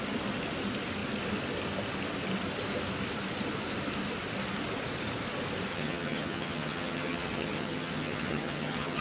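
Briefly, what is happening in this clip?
A stream or brook running steadily, with small birds chirping briefly now and then.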